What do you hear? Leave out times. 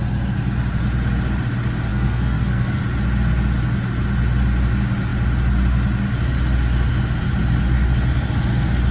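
The KiHa 47 diesel railcar's original DMF15HSA horizontal six-cylinder diesel engine working under power as the train gathers speed, heard from inside the passenger car.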